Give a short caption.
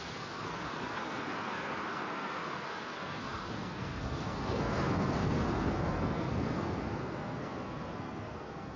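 Ocean surf.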